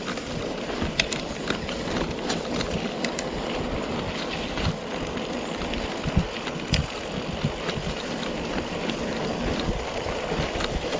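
Wind rushing over a GoPro action camera's microphone on a moving mountain bike, with scattered clicks and knocks from the bike and a louder thump about six and a half seconds in.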